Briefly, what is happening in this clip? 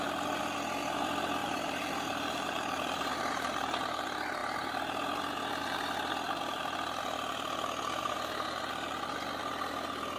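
Swaraj 855 tractor's three-cylinder diesel engine running steadily under load as it pulls a cultivator and disc harrow through ploughed soil.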